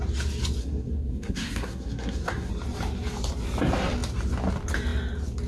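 Pages of a hardcover picture book being turned and handled: soft paper rustles and light taps over a low steady room hum.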